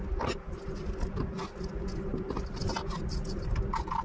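Spice rub of crushed coriander and sesame seeds pattering as it is shaken from a small bowl onto raw chicken leg quarters in a stainless steel bowl, with scattered light clicks and ticks.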